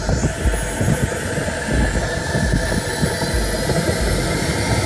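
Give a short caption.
Small gas turbine, an aircraft APU fitted in an electric car, running with a steady high jet whine.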